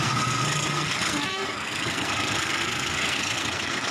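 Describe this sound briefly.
A diesel-hauled long-distance train passes through the station.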